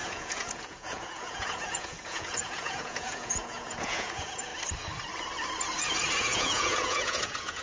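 Electric drive motor and gearbox of a WPL B-1 1:16 RC truck whining as it drives over dirt, twigs and pine needles, with the tyres crackling on the debris. It grows loudest about six and a half seconds in.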